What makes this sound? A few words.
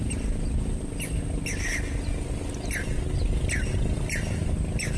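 boat engine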